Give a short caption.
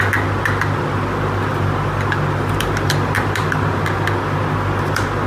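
Small hard plastic toy pieces, pink toy ice-cream bars, clicking and tapping as they are handled and set down.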